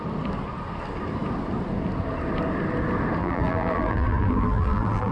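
Wind buffeting the microphone in gusts, heaviest about three and a half to four and a half seconds in, with a faint engine hum that swells through the middle.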